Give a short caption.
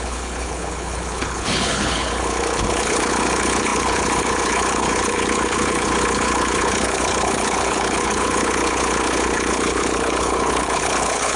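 VW Golf 3 1.9 TDI (1Z) four-cylinder turbodiesel idling steadily with a knocking diesel clatter.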